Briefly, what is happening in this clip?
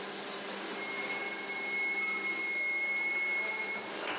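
Machinery running steadily with a low hum and a constant hiss.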